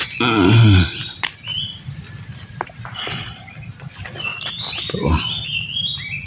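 Outdoor rural ambience: a steady high insect drone, with short animal or bird calls near the start and again in the second half. A couple of brief clicks come from handling.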